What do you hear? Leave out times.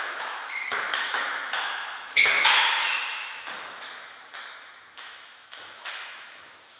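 Table tennis rallies.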